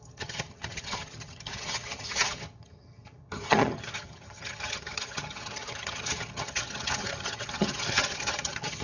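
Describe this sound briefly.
Plastic courier mailer bag crinkling and crackling as it is slit with a folding knife and pulled open by hand.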